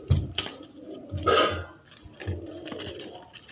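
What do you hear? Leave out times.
Crackling and crinkling of a griddle-roasted banana-leaf parcel being torn open.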